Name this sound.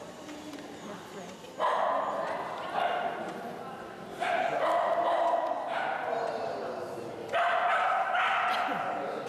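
dog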